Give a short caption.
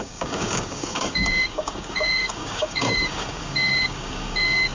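Clicks and knocks of a BMW E46 instrument cluster being handled and fitted back into the dash.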